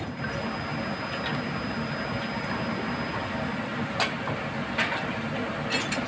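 Steady, loud drone of drilling-rig machinery on the drill floor, with several sharp metal clanks about three and a half to five and a half seconds in as the crew lift the steel pipe slips out of the rotary table and set them down on the deck.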